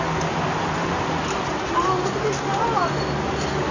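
Busy street ambience: a steady wash of traffic noise with a low engine hum. Faint voices come and go in the background about halfway through.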